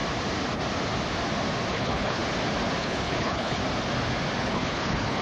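Blackwater Falls in flood, a steady rush of high water pouring over the falls.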